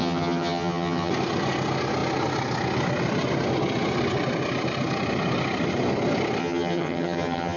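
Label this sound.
train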